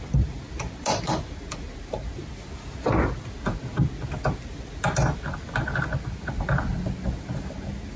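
Light metallic clicks and ticks of an Allen key working screws loose in the steel plate of a small rotary table, sparse and irregular, with a few sharper clicks about a second in, around three seconds and around five seconds.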